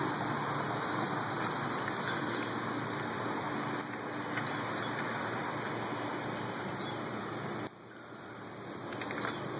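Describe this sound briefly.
Steady outdoor ambience with insects chirping and trilling over a constant low background rumble.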